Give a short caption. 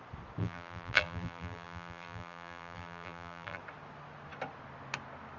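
Sharp clicks and taps of a locking hitch pin's plastic lock head being pushed onto the pin end in the hitch receiver.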